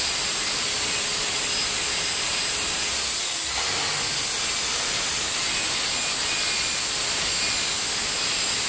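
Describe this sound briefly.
A quick series of hammer blows on a chisel set into a hole in a concrete wall.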